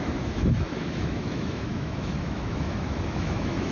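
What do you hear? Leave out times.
Surf washing on the beach and wind rumbling on the microphone.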